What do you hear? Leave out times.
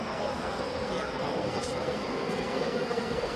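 Subway train braking into the station.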